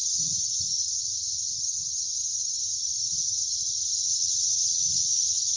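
Brood X periodical cicada males chorusing their mating call: a steady, high-pitched, unbroken whine from many insects at once.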